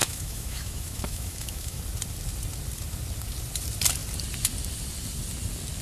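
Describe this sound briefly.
Campfire crackling, with scattered sharp pops over a low steady rumble.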